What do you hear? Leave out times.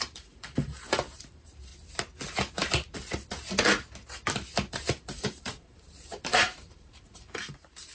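A deck of oracle cards being shuffled by hand.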